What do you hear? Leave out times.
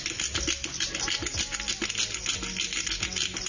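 Disposable black-pepper grinder being twisted by hand, its plastic grinding cap making rapid, regular clicking as peppercorns are cracked.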